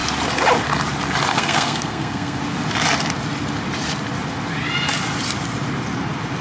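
Dry leaves and grass crackling in short bursts as a long-tailed macaque forages on the ground. A bird's quick falling chirps come in about five seconds in and again at the end.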